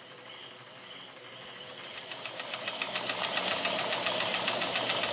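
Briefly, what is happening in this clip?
York-Bolton model mill engine running on compressed air, over a steady high whine.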